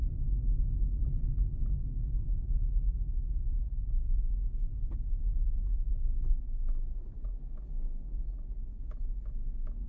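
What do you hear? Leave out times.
Steady low rumble of a car driving along a street, heard from inside the cabin, with a few faint clicks.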